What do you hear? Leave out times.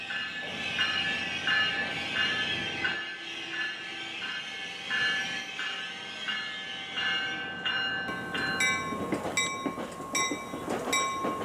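Arriving NJ Transit passenger train, led by an ALP-46 electric locomotive.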